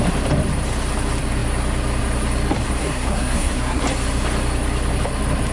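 WhiteGMC garbage truck's diesel engine idling steadily, with a few knocks and clunks as plastic trash cans are emptied by hand into its front-loader bin.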